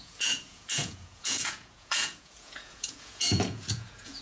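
A run of sharp, ringing metal-on-metal taps, about two a second with a pause in the middle, on the low-pressure crosshead of a 1909 Doty compound steam engine as the wrist-pin wedge is worked free. The two knocks near the end are the loudest and heavier.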